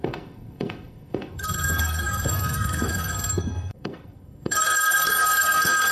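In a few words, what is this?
telephone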